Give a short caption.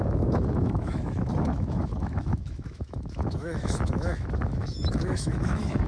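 Strong wind buffeting the microphone: a loud, gusting rumble that swells and drops.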